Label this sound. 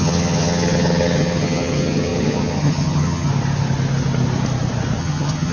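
vehicle engine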